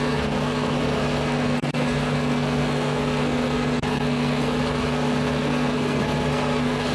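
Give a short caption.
Home-movie film projector running with a steady motor hum.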